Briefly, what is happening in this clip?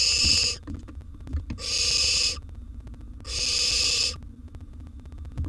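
Barn owl nestlings giving their rasping, hissing food-begging call, the 'snore'.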